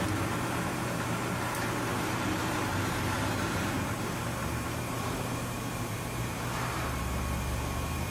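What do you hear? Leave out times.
Matrix Daytona XL stone edge shaper and polisher being jogged through its motions: a steady low hum from the machine, broken by a few knocks and clunks as the carriage and the polishing head on its index ring move.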